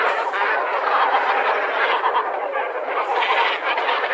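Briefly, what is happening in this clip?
Great cormorants calling: a dense, unbroken chorus of overlapping calls, as from many birds at once.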